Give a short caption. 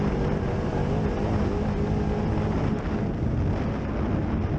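Dirt late model's 604 crate small-block V8 racing, heard from inside the cockpit over a steady roar of air and track noise. The engine note climbs along the straights and sags through the turns.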